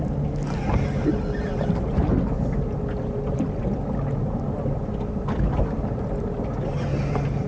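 Wind and water noise around a small boat at sea, with a low steady hum that fades in and out a few times and a few faint clicks.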